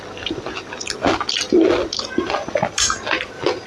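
Close-miked chewing and wet mouth smacks while eating dahi golgappa, crisp puri shells filled with yogurt. It is quiet for about the first second, then comes a run of short clicks and smacks, the sharpest about three seconds in.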